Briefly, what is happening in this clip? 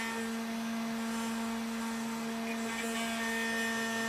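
Homemade CNC machine's spindle running steadily with a constant whine, its engraving bit carving a block of candle wax, with higher tones shifting and coming and going as the machine moves.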